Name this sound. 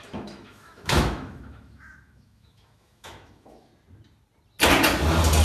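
truck engine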